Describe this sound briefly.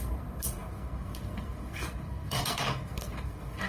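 Kitchen utensils and dishes clinking and knocking during food preparation.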